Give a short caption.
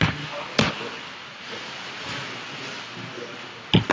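Sharp knocks or taps.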